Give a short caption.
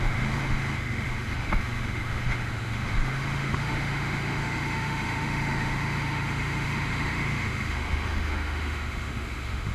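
Can-Am ATV engine running steadily at trail speed.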